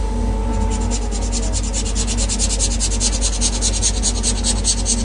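Fine tip of an alcohol ink marker scratching on photo paper in quick, short, even strokes, about ten a second, starting about half a second in.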